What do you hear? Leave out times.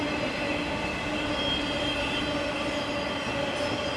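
Empty Norfolk Southern double-stack freight cars rolling over a steel girder overpass: a steady rumble of wheels on rail, with several high squealing tones from the wheels drifting over it.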